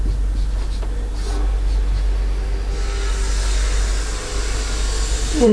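Marker pen writing on a whiteboard: faint, short strokes of the felt tip on the board, over a steady low electrical hum.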